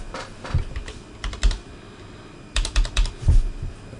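Typing on a computer keyboard: three short bursts of key clicks with dull knocks, the longest near the end.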